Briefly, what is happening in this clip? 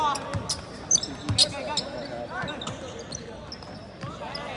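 Courtside sound of a basketball game in an arena hall: the ball bouncing on the hardwood court amid players' and spectators' voices.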